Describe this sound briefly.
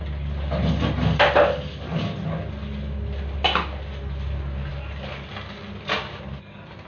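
Liquid splashing and pouring in a stainless steel saucepan as pasta goes in.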